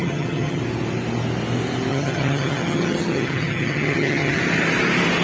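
A car approaching and passing close on the road, its tyre noise building over the last two seconds, over a steady low engine hum.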